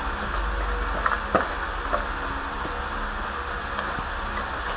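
A metal utensil stirring flour into a wet ube mixture in a stainless steel bowl: faint scraping with scattered light clicks as it knocks against the bowl, over a steady low hum.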